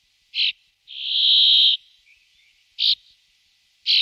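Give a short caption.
Brambling calling.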